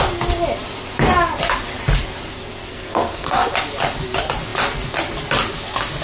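Plastic sport-stacking cups clacking and tapping together as they are stacked and unstacked on a stacking mat, a quick string of irregular sharp clicks.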